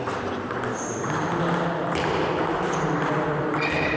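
Table tennis rally: the celluloid ball cracking off rubber bats and pinging on the tabletop in a series of sharp clicks, some with a short high ring, the strongest about two seconds in.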